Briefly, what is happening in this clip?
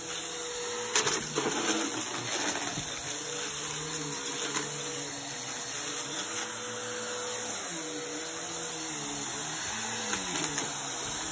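Bissell PowerForce upright vacuum cleaner running steadily on carpet, with a scattering of sharp clicks and rattles as small hard objects such as coins are sucked up.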